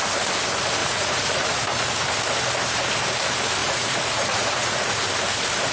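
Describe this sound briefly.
Steady rain falling on a wet street and yard.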